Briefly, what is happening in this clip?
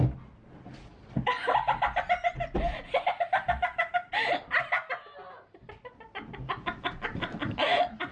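Young people laughing hard in long runs of quick, repeated bursts.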